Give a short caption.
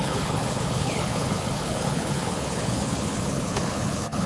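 Steady rushing background noise.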